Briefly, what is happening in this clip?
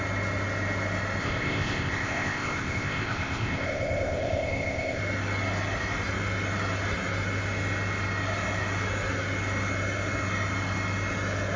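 Handheld craft heat gun blowing hot air steadily, a rush of air with a thin high whine over it, drying freshly spray-dyed deli paper.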